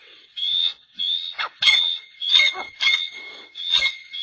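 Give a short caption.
A pair of grey francolins calling.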